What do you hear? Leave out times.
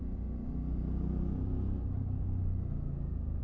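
Suzuki V-Strom DL650's V-twin engine running on the road.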